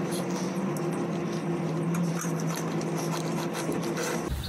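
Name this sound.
brake parts handling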